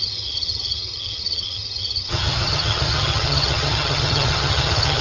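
Crickets chirping in an even, repeating rhythm. About one and a half seconds in, a low steady hum joins them.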